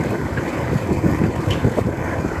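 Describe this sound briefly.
Wind buffeting the microphone of a handheld camera while riding a bicycle: an uneven low rumble.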